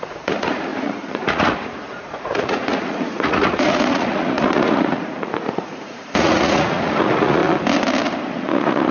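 Aerial firework shells bursting in quick succession, with dense crackling from glittering stars. The bursts build through the middle, and a sudden loud salvo comes about six seconds in and runs nearly to the end.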